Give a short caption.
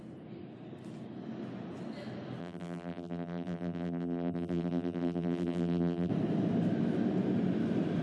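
Subway train passing through the station.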